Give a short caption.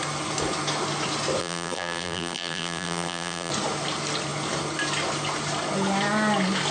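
Cookware knocking and clinking against a stainless steel pot as liquid is tipped in from a pan and the pork is stirred with a wooden spoon. A handful of separate clanks.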